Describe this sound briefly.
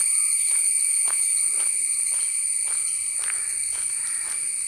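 Steady high-pitched insect chorus at several pitches, with soft, regular footsteps of someone walking.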